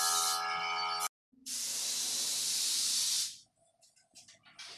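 Compressed-air spray gun hissing as paint is sprayed, over the steady hum of the air compressor running. The sound cuts out briefly about a second in, the hissing comes back for about two seconds and then stops, leaving only faint scattered sounds.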